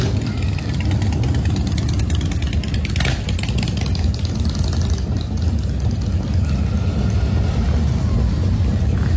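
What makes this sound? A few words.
motorcycle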